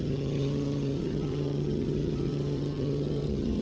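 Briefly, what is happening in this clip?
CG 300 racing motorcycle engine at full race pace, heard onboard: its pitch climbs steadily, drops abruptly at each gear change, and falls away when slowing for corners, several times over.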